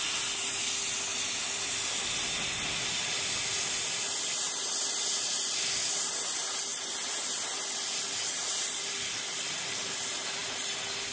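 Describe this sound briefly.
Fiber laser cutting machine cutting sheet metal: the cutting head's gas jet gives a loud, steady hiss over a steady hum, breaking off briefly a few times.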